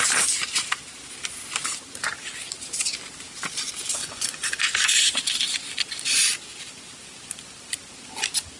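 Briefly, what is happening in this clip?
A square sheet of printed origami paper being folded and creased by hand: scattered rustling and crinkling of the paper with small sharp ticks as the folds are pressed flat.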